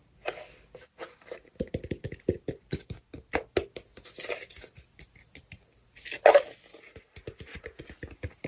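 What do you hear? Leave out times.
Fingertips and nails tapping and scratching on a fabric baseball cap in quick, irregular flurries, with one louder knock late on.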